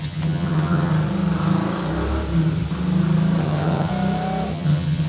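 Domestic cat growling low and steadily in threat at a lizard, the growl wavering in pitch with short breaks about two and a half and four and a half seconds in, and a faint higher yowl partway through.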